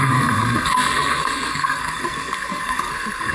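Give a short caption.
Scuba diver breathing through a regulator, heard through the camera's underwater housing.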